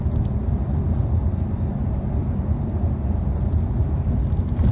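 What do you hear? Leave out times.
Steady engine and tyre rumble inside the cabin of a V/Line Speedlink coach travelling at highway speed.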